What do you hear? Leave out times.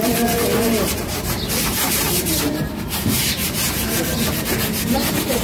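Cloth pad soaked in wood polish being rubbed over a wooden table frame in repeated short strokes, a faint rubbing sound.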